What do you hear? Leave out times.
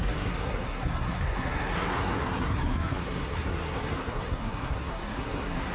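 Wind and road noise on the camera microphone while riding a Honda Forza 350 scooter in traffic.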